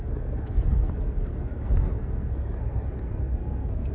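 Steady low rumble of a car on the move, road and engine noise heard from inside the cab.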